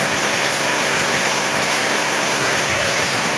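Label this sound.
stream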